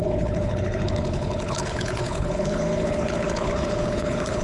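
Boat's outboard motor running steadily at an even pitch.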